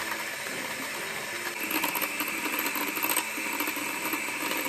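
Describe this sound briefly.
Electric hand mixer whirring as its beater whips instant coffee and sugar into dalgona foam in a glass bowl.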